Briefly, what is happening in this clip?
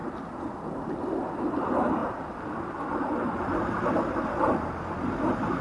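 Diesel engine of a Mercedes-based Rapido motorhome running as it drives slowly across grass, growing louder as it comes near.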